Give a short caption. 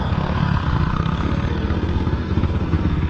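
Sport quad bike's engine idling steadily while the quad stands still.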